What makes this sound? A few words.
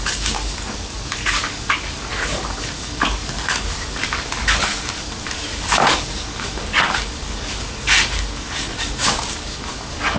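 book pages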